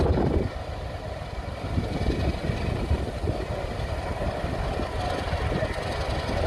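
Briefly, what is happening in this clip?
Class 31 diesel locomotive 31601 moving slowly light engine, its English Electric diesel engine giving a steady low rumble, with occasional knocks and faint squeals from the wheels on the track.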